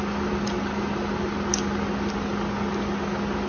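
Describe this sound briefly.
Corn on the cob being bitten and chewed, a few sharp crisp clicks, over a steady hum with a constant low tone.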